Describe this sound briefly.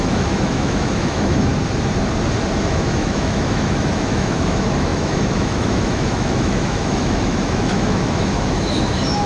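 Steam boiler hissing: a loud, steady rush of escaping steam.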